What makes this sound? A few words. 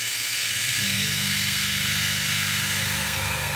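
milling machine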